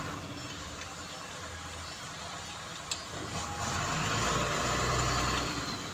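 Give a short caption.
Engine and vehicle noise that swells and fades over the span.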